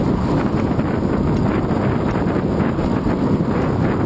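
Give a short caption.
Steady low rush of wind and road rumble on a handlebar-mounted GoPro Hero 2 while the bicycle rides along a paved road.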